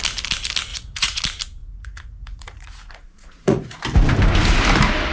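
Hard plastic toy guns clicking and clattering as they are handled in a box: a quick run of sharp clicks and taps, then a single louder knock just before three and a half seconds in.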